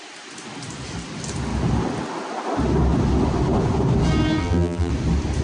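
Thunder rumbling over steady rain: the low rumble builds and comes in strongly about two and a half seconds in, then holds, over the constant hiss of rain.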